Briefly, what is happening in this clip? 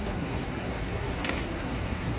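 Wire spider strainers clinking against each other and the rim of a large aluminium frying wok several times, over a steady background hiss.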